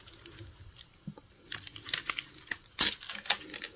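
Dry lower leaves being pulled off a pineapple crown by hand, faint crackling and tearing. It is near quiet at first, then scattered crackles and snaps, the loudest about three seconds in.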